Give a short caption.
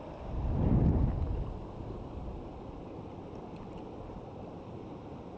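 River water rushing over rocks in a fast, shallow stream: a steady wash.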